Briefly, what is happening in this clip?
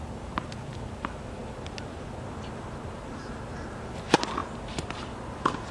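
Tennis balls being struck by rackets: sharp pops at irregular intervals.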